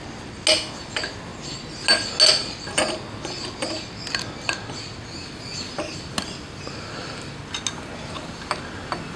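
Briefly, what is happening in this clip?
Irregular clicks and clinks of a motorcycle speedometer gauge and its chrome metal housing being handled and worked apart by hand, with its wire connectors.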